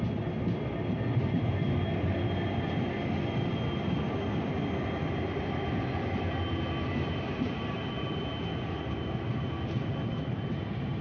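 A WDG4 diesel locomotive and its train of loaded container wagons passing close alongside: steady running and wheel rumble, with a thin high whine held over it.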